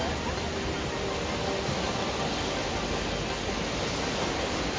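Steady rush of ocean surf below a pier, an even wash of noise with no distinct breaks.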